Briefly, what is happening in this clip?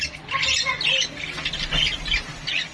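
Young parrot squawking harshly.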